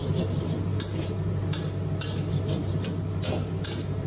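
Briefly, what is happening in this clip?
Metal spatula scraping and clanking against a wok in quick, irregular strokes as fried rice is stir-fried and sizzles, over a steady low hum.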